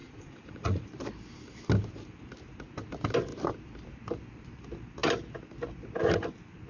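Scattered knocks and scrapes, about six, from a hand working a backup camera cable through a freshly drilled hole in a car's plastic trunk panel above the license plate.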